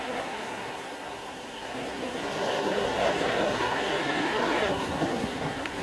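Sea surf breaking and washing up a shingle beach, easing off and then swelling again with the next wave about two and a half seconds in.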